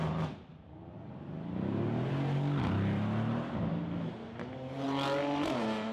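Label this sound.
car exhaust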